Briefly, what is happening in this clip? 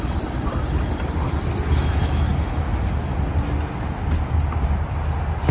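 Plastic trim push clips being pressed back into the lower seat trim.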